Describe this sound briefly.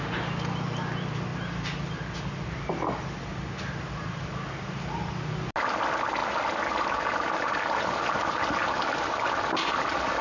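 Rooster curry with coconut milk simmering in a metal pot, bubbling softly, with a few sharp clicks of a metal ladle against the pot.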